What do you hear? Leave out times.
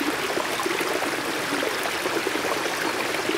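A shallow creek running and splashing over rock ledges in small cascades, a steady rush of water.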